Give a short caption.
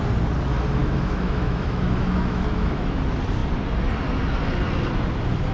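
Steady road traffic noise from cars and buses on a busy city street, a continuous low rumble with no single vehicle standing out.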